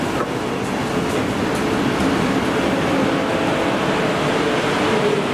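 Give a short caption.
DB Regio double-deck passenger coaches rolling past a platform as a regional train pulls away, a steady rumble of wheels on rail.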